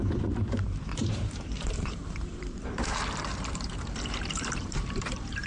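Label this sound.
pouring water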